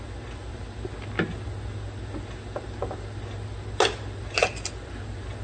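A few light, sharp plastic clicks and taps, the loudest just after three and a half seconds in, from handling a blade fuse and a plastic fuse puller at a pickup's under-hood fuse box, over a low steady hum.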